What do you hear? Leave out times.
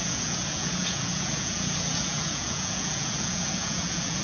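Steady outdoor background noise.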